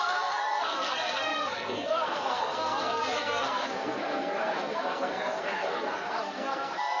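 Crowd chatter: many voices talking over one another at once, with no single speaker standing out.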